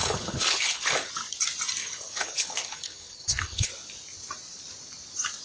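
Footsteps on loose rocks and dry leaves: irregular crunches and clicks of stone and leaf litter underfoot, over a steady high hiss.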